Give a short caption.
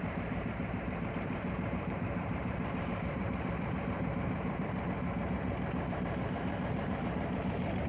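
A launch's inboard engine running steadily under way, with a fast, even beat.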